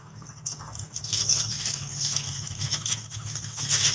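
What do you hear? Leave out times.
Dry banana leaves and stalk rustling and scratching in irregular bursts as a small monkey climbs and moves over them.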